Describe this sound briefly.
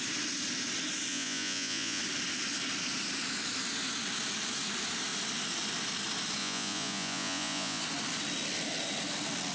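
Pilatus PC-12 NG single-engine turboprop (Pratt & Whitney Canada PT6A) running while taxiing: a steady propeller drone under a high turbine whine and hiss. The whine glides down in pitch a few times.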